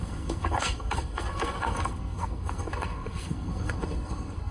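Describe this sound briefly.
Irregular clicks, taps and knocks from handling a pine board and fitting black plastic knob screws by hand.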